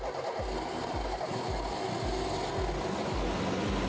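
Classic Lada four-cylinder engine running at idle on a makeshift single-point fuel injection setup with one small injector. It runs steadily, with a low throb about twice a second. The injector is putting a lot of fuel in.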